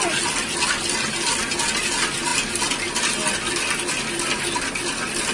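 A metal spoon stirring sugar syrup in a pan on the stove, clinking and scraping against the pan again and again over a steady wet hiss from the heating syrup. The sugar and water are being cooked down for caramel.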